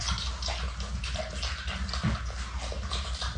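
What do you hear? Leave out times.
Labrador Retriever puppies nursing from their mother: a rapid, irregular stream of wet suckling and smacking sounds.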